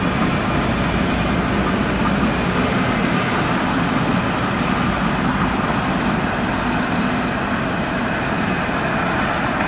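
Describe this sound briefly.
LIRR DE30AC diesel-locomotive train standing at the station, its engine running in a steady low drone.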